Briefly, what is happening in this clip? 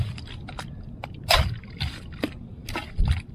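Long-handled spade cutting into and prising wet mudflat mud: a string of short, irregular strokes and scrapes of the blade in the sticky mud.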